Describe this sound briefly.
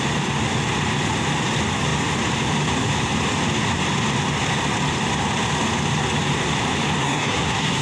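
Malkit combine harvester running steadily at working speed while its unloading auger discharges threshed rice, with a tractor engine running alongside. The sound is a continuous, even machine noise.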